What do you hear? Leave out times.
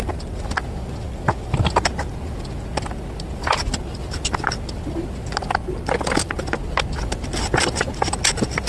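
Wooden jigsaw puzzle pieces clicking and tapping irregularly as hands pick them up, slide them and set them down on a cork board.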